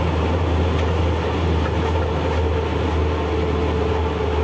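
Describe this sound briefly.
Coal truck's diesel engine running steadily under way, heard from inside the cab as a loud, even drone with road noise.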